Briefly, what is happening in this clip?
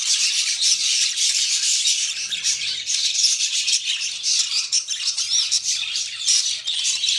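Budgerigars chattering and warbling without a break, a dense stream of quick high chirps and squawks: the chatter of a courting pair.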